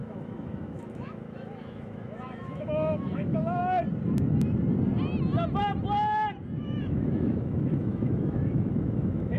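Shouting voices of players and sideline spectators at an outdoor soccer match, overlapping calls that swell into several loud, drawn-out shouts in the middle. A steady low noise runs underneath.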